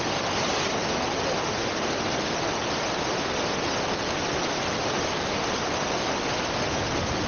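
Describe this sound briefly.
Water pouring over a curved check dam's spillway and crashing onto the rocks at its foot.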